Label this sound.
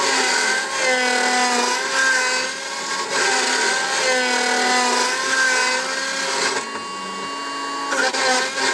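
CNC router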